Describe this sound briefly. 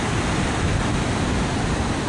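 Strong wind buffeting the microphone over the steady rush of Pacific surf breaking on the beach.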